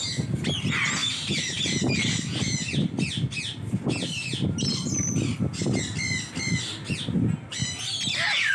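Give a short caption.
Amazon parrot calling.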